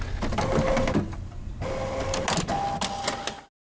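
Desktop printer running: motor whirs at two pitches broken by clicks, with one sharp click about two and a half seconds in. It stops just before the end.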